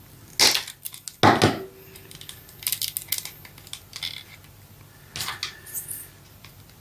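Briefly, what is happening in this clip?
Small clicks and rustles of hands working a basket woven from rolled paper tubes.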